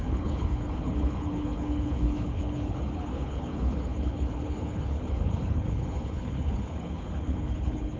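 Taipei Metro C321 electric multiple unit rolling along the track at a distance: a steady low rumble with a faint hum that fades in and out.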